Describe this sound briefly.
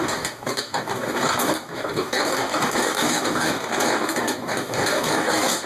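Empty plastic dog food bag crinkling and rustling continuously as a dog burrows inside it and shoves it around, getting louder and softer as he moves.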